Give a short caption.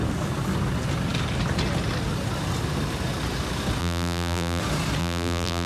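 Steady low rumble of open-air ambience at a busy car boot sale, with a faint murmur of voices and a few light clicks.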